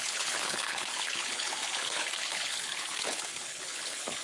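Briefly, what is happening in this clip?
Small forest stream running and splashing over rocks into a pool, a steady rushing sound.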